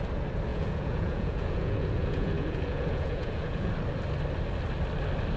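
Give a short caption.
Road traffic heard from a moving e-scooter.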